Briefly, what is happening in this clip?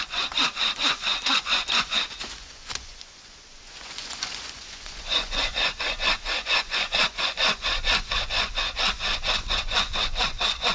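Wooden-framed bucksaw cutting through fallen branches with fast back-and-forth strokes, in several bouts with short pauses between.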